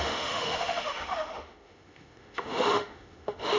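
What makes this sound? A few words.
power tools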